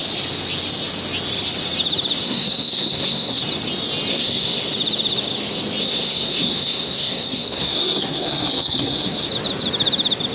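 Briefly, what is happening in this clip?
Insects chirping outdoors in rapid pulsed trills, one trill after another.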